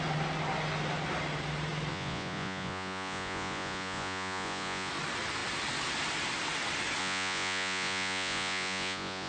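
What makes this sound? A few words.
sizzling food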